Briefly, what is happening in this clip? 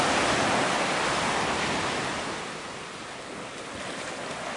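Ocean surf.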